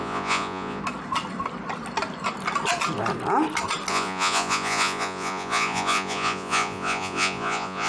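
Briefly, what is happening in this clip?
Wire whisk beating a runny zgougou and flour batter in a glass bowl: rapid irregular clicks and taps of the wires against the glass.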